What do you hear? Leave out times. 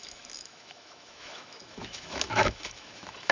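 Irregular water splashes and sharp knocks around a kayak while a hooked fish is played on rod and reel.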